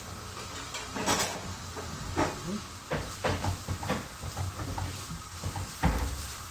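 Kitchen clatter: a string of knocks and clicks as things are handled at a kitchen counter and cupboard, over a steady hiss, with one louder hissing burst about a second in.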